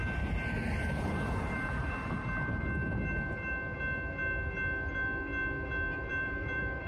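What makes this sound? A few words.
crossing bell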